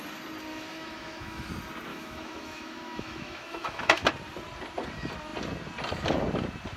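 Tracked forestry harvester's engine running steadily as its boom and felling head work at ground level, with a couple of sharp knocks about three and a half seconds in.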